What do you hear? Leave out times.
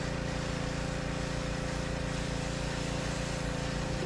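Steady engine drone with a constant hum under the hiss of a pressure washer spraying water onto a semi-truck.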